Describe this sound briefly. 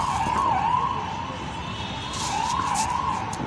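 A siren warbling.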